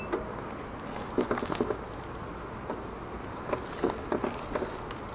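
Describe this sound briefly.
Mountain bike rolling along a paved road: a low steady rumble with scattered, irregular clicks and rattles.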